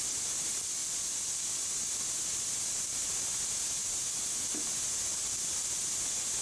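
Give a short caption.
Chicken pieces sizzling in a frying pan on high heat: a loud, even hiss that holds steady throughout.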